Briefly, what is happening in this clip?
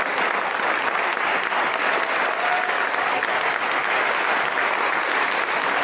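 Audience applauding, a dense, steady clapping.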